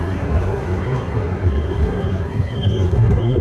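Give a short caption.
Brackenridge Park miniature train running along its track, heard from aboard: the wheels rumble and click over the rail joints, with a thin high wheel squeal that comes and goes.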